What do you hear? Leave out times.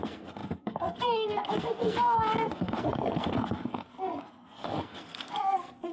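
A child's voice talking and vocalizing almost continuously in play.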